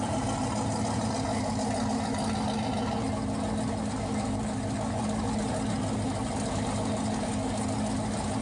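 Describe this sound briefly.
Modified 1966 Chevrolet Nova's engine idling steadily as the car creeps forward, a deep, even rumble.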